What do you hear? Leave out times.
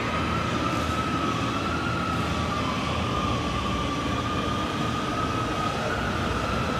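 Submerged arc welding machine's power source running idle: a steady mechanical hum with a high whine that wavers slightly in pitch.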